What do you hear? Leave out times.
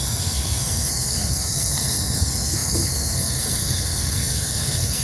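Steady hiss of compressed air bleeding out of an FX Wildcat MK3 PCP air rifle's reservoir through its loosened pressure gauge as the gun is degassed.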